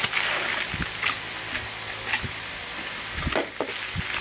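Bubble wrap crinkling and rustling while a wrapped camera lens is handled and lifted out of its cardboard box. There is a louder knock about three and a half seconds in.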